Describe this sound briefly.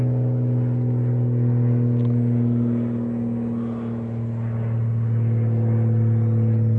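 Radio-controlled model airplane's motor and propeller droning in flight.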